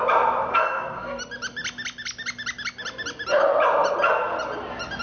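Dogs barking and whining, with a quick run of high-pitched chirps in the middle.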